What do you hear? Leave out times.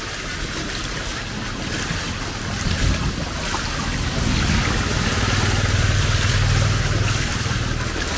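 Heavy rain falling in a steady hiss.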